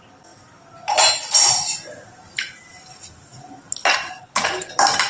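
A short clatter of kitchenware about half a second in, then a wooden spoon stirring almonds and cashews roasting in ghee in a stainless-steel kadhai, scraping strokes about two a second.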